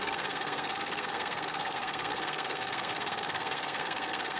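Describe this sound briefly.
Super 8 film projector running steadily, its motor and film mechanism making an even whirring hum with a few constant tones.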